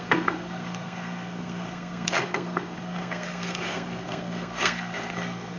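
A few short, faint scrapes and clicks of a small screwdriver prying under a chrome emblem on a scooter's body panel, over a steady low hum.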